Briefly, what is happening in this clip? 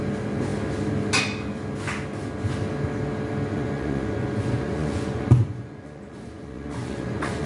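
Kitchen clatter: about five short knocks of cookware and utensils over a steady hum.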